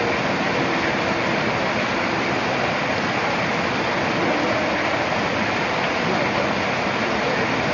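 Steady rush of running water, an even hiss that holds level throughout.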